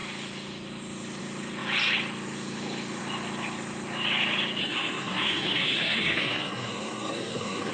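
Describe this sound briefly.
Simpson 4200 PSI gas pressure washer, its engine running steadily, with loud hissing bursts of high-pressure spray blasting concrete steps each time the wand is triggered, several times over.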